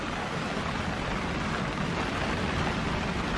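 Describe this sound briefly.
Tropical-storm wind and rain heard on a sailboat's deck: a dense, steady rushing noise on the microphone.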